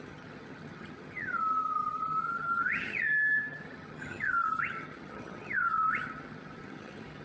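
A person whistling: one long note that dips and then sweeps up at its end, followed by a quick up-and-down whistle and two short swoops that drop and then rise sharply.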